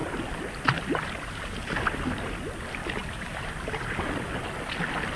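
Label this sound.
kayak paddle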